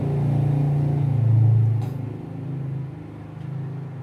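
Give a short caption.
A motor vehicle's engine passing by.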